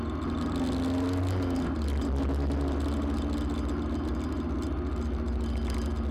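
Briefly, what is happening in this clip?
Motorcycle engine running at low speed, heard from on the bike.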